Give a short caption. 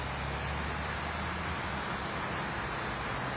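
Steady freeway traffic noise.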